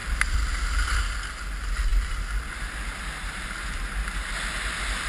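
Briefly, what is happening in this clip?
Skis hissing and scraping over packed snow on a downhill run, with wind rumbling on the camera microphone.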